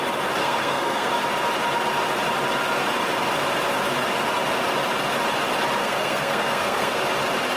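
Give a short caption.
Metal lathe running under power, turning a 4140 steel shaft with an indexable insert tool: a steady gear whine over an even hiss of machine and cutting noise.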